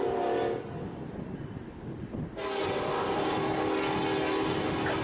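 Locomotive air horn sounding a chord of several notes: a blast of about a second, then after a short pause a longer blast of nearly three seconds.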